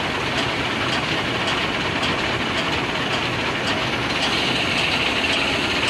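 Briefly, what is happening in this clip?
Combine harvester running while it unloads threshed rice through its auger spout into a trolley: a steady, loud machine din mixed with the hiss of pouring grain.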